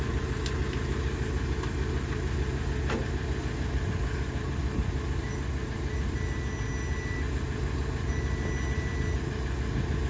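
Steady low rumble of an idling engine, with faint thin high tones coming and going in the middle.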